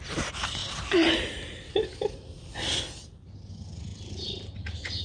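Cat purring steadily up close, with a brief louder sound about a second in.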